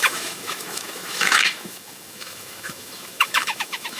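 Seven-week-old American Staffordshire terrier puppies yelping and squeaking as they play-bite. There is one loud squeal about one and a half seconds in, then a quick run of short yelps near the end.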